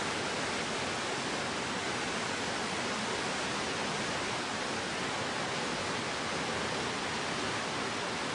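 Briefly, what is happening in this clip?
Mountain river rapids: water rushing and pouring over large boulders, a steady, unbroken rush.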